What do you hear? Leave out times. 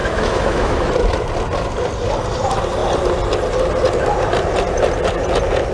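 LGB garden-scale model train running on its outdoor track.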